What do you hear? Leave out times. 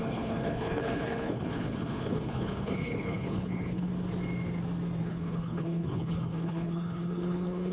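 Ford Fiesta R5 rally car's turbocharged four-cylinder engine heard from inside the cabin at speed.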